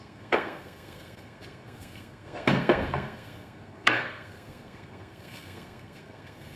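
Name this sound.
household cleanup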